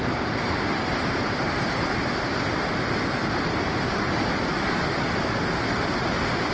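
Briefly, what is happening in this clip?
Floodwater rushing, a steady loud wash of noise.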